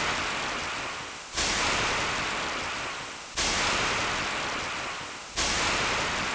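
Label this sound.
static noise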